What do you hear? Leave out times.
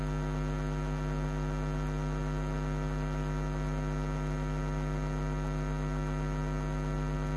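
Steady electrical mains hum with a dense stack of buzzing overtones, unchanging in pitch and level. Two faint, brief high chirps barely show through it.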